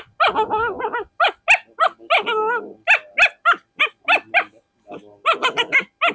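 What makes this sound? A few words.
dog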